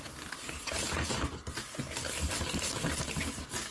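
Wire whisk beating cupcake batter in a plastic mixing bowl: rapid, irregular clicking and scraping of the wires against the bowl.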